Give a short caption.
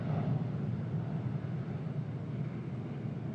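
Military aircraft flying past: a high whine over a wide engine rumble.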